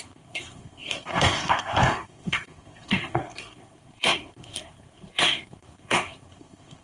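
A metal utensil mashing cubed avocado in a ceramic bowl: irregular clinks and soft scrapes against the bowl, with three sharper clinks in the second half.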